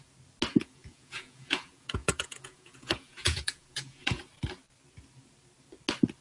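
Computer keyboard keys being tapped: a scattered, uneven run of faint clicks, loudest about a second in and again near the end.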